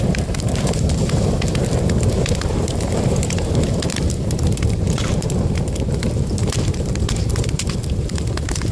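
Fire crackling over a low steady rumble, with scattered sharp pops and three louder snaps in the second half.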